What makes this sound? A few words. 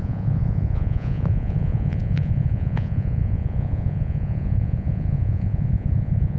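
rumble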